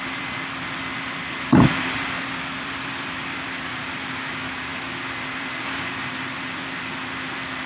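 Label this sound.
room tone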